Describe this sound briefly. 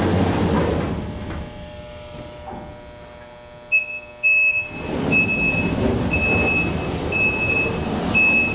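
Dover hydraulic freight elevator car settling at a floor.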